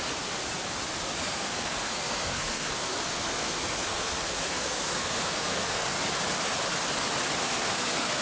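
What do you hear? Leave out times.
Mountain stream cascading over rocks in small waterfalls, a steady rush of water.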